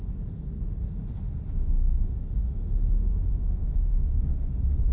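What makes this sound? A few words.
car interior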